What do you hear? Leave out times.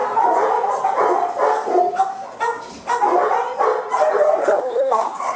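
Many shelter dogs in kennels barking and yipping at once, a loud continuous chorus of overlapping barks. This is the excitement dogs show when walkers arrive.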